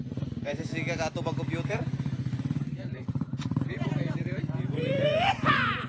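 Trail dirt bike engine idling steadily nearby, with people talking over it; a loud rising glide near the end.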